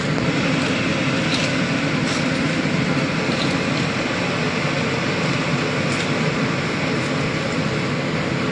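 A fan running steadily, with a few faint light clicks over it.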